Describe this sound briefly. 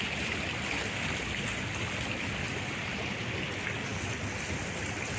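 Ornamental fountain jets splashing steadily into the pool, a continuous rush of falling water.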